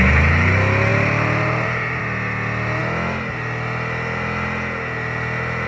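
Second-generation Chevrolet Camaro doing a burnout: the engine revs up hard and is held at high revs while the rear tyres spin and squeal on the concrete pad, its pitch dipping briefly about three and a half seconds in and again near the end.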